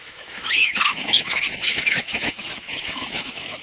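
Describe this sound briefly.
A crowd of rhesus macaques jostling in close and giving harsh, noisy calls.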